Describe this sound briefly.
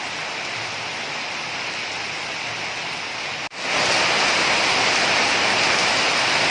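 Steady rain falling on a yard and trees, an even hiss of water.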